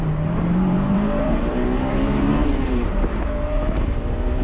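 A car accelerating hard, its engine note climbing steadily for about two and a half seconds and then dropping away, over a loud low rumble.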